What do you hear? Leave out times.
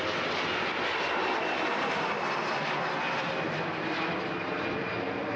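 Bombardier CRJ regional jet's rear-mounted turbofans at takeoff thrust during the takeoff roll, liftoff and climb.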